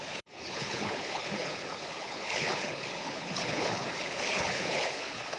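Steady splashing and pouring of water: a hose jet falling into an elephant's bathing tank and the elephant shifting in the water as she is scrubbed. The sound drops out for an instant about half a second in.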